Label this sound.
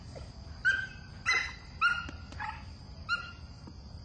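dog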